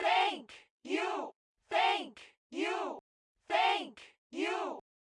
Speech > Conversation / Crowd
Thank you Crowd Chant
A crowd chanting "Thank you" three times. My voice recorded with a Shure M58 and processed in Logic Pro.
Chanting, Crowd, Thankyou